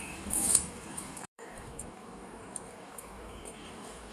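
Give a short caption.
Plastic shrink-wrap on a phone box crinkling and crackling in short, irregular bursts as a fingernail picks at and peels the seal sticker, over a steady low background hiss.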